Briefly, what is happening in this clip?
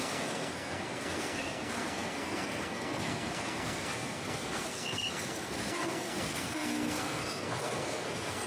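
Covered hopper cars of a freight train rolling across a steel girder bridge: a steady rumble of wheels on rail.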